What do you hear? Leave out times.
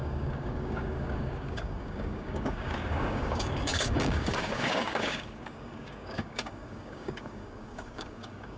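Vehicle running with road rumble.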